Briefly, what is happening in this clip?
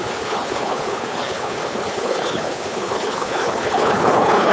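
Ocean surf breaking on a beach.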